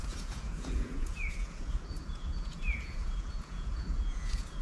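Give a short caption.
Small fixed-blade knife whittling a green wooden stick, making irregular short scrapes and clicks.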